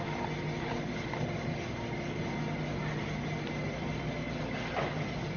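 Steady mechanical drone of food court room noise: a low hum with a faint high whine that holds level throughout, and a brief faint sound about four and a half seconds in.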